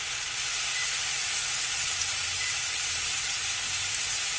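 Ribeye steaks and king trumpet mushrooms sizzling steadily as they sear in a hot cast-iron skillet.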